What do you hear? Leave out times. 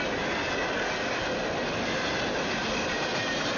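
Loaded freight hopper cars rolling past close by, their steel wheels clacking over the rail joints in a steady rhythm. A wavering high-pitched squeal from the wheels on the rails runs on top.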